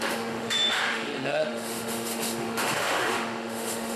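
Steel plate being handled and rubbed metal on metal, with irregular scraping and shuffling as the small 1/4-inch plate box is moved, over a steady low hum.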